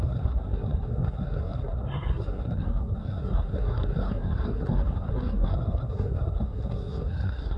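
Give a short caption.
Car driving slowly on a dirt road, heard from inside the cabin: a steady low rumble of engine and tyres.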